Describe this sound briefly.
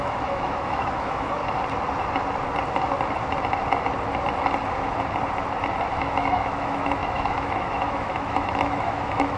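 Steady wind noise on a GoPro camera hanging high in the air under a bunch of helium balloons, with a faint steady hum running under it.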